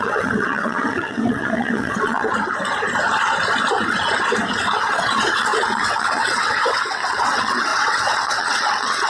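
Mountain river rushing and splashing over boulders close to the microphone: a steady rush of water.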